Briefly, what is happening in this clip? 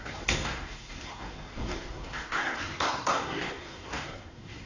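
Table tennis ball clicking off bats and table in irregular strokes.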